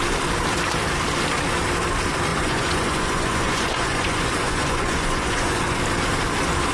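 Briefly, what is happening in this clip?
A motor running steadily with a low, even hum.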